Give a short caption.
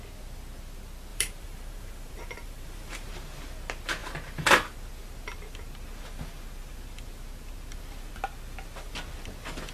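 Small metallic clicks and taps in irregular clusters as a T-90 transmission's front bearing retainer is shifted and the countershaft locking plate is fitted against the case.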